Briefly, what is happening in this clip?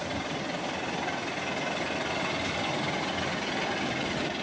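Model trains running on the layout's track: a steady rolling rattle of wheels on rails.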